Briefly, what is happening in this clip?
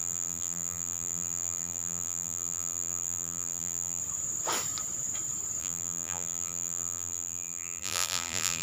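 Steady high-pitched drone of forest insects, holding one unbroken note.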